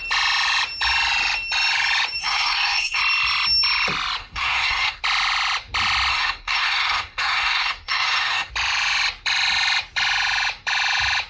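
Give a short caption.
Homemade Snap Circuits fire alarm sounding through its small speaker.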